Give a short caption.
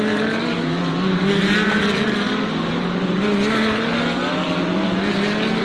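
GT3 race cars accelerating hard one after another, engines climbing in pitch through each gear and dropping back at the upshifts, the sound swelling and fading as each car goes by.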